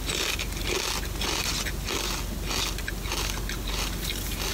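Close-up chewing of crunchy kettle-cooked potato chips, a steady run of crunches.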